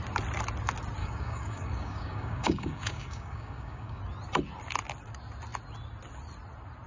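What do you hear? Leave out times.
A 5.5 lb Kentucky pattern axe chopping into a cottonwood log.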